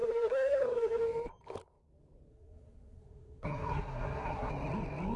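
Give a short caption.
FPV racing quadcopter's brushless motors (Dragonfly Hurricane 2207, 2500 KV) whining on three-blade props, the pitch wavering up and down with throttle.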